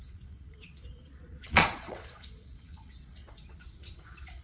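A single sharp splash in the water about two seconds in, over steady trickling and dripping water.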